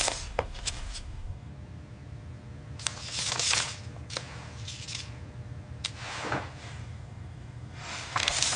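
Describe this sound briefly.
A few short, crisp swishes like banknote paper being handled, over a low steady hum.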